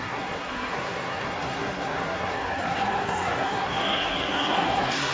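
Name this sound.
traffic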